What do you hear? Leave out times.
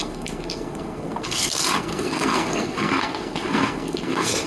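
Close-up eating sounds: potato crisps crunched and chewed.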